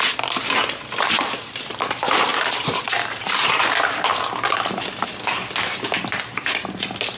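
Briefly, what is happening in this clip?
A German shepherd rummaging through a pile of plastic ball-pit balls on a hard floor. The light plastic balls knock and clatter irregularly as the dog pushes into them and moves about.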